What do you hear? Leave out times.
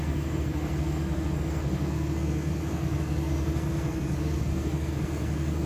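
Heavy diesel machinery running steadily, a low, even drone with a few fixed hum tones.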